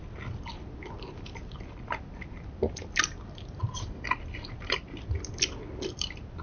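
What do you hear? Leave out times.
Close-miked chewing of French fries, with small bites and wet mouth clicks in a steady run of short sounds.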